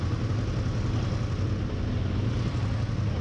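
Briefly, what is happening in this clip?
ATV engine idling steadily.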